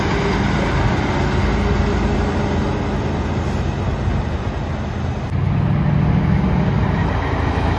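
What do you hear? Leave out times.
Diesel semi-truck engines running and pulling away as tractor-trailers move through an intersection. The engine note rises and falls.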